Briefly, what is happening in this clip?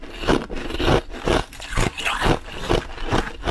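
Thin, brittle ice being bitten and crunched in the mouth, a fast, dense crackle of breaking ice throughout, along with a metal spoon scraping ice shards off the block.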